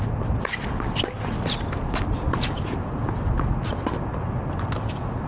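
Irregular footsteps and shoe scuffs on a hard tennis court, with a handful of sharp taps, the loudest about half a second in. There are brief high squeaks around one and a half seconds in.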